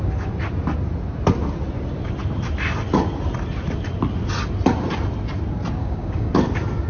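Tennis rally: a ball struck sharply by rackets about every second and a half, with fainter knocks of the ball bouncing between the hits.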